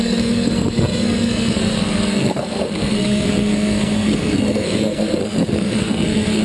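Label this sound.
model aircraft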